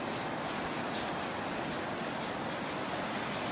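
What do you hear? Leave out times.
Steady wash of ocean surf mixed with wind noise on the microphone.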